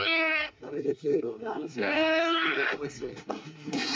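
Goat bleating as it is held down: two long calls, one at the very start and one about two seconds later, each lasting under a second.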